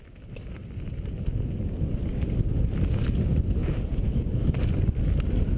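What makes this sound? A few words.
microphone wind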